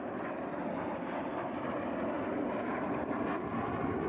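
A pair of Sukhoi Su-22 fighter-bombers flying by in formation, each with a single Lyulka AL-21F-3 turbojet, giving a loud, steady jet engine noise that builds a little over the first couple of seconds.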